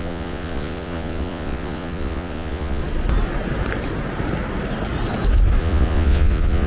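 A small bell carried by a walking hiker jingles with each step, a high clear ring that comes and goes about twice a second, with a low rumble of movement near the end.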